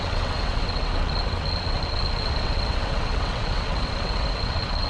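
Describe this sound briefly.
Semi truck's diesel engine running steadily at low speed while the tractor-trailer backs up, with a constant high-pitched tone over it.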